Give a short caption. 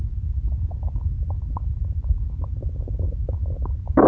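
A hungry human stomach growling and gurgling, recorded close: many small gurgles and clicks over a steady low rumble.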